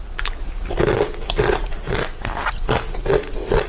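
Ice being crunched and chewed in the mouth, close to the microphone: sharp crunches about twice a second, some louder than others.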